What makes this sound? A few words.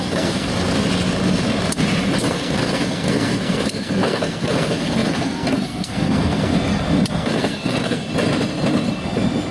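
diesel locomotive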